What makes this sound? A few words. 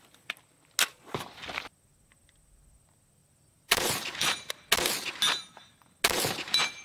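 pistol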